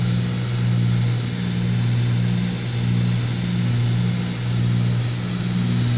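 Cessna 310's twin piston engines and propellers heard from inside the cockpit during the landing approach: a steady drone with a throb that pulses about twice a second, over a constant rush of cabin wind noise.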